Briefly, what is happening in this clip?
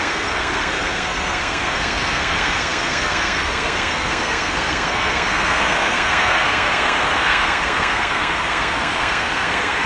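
Airbus A350-900 with Rolls-Royce Trent XWB engines landing.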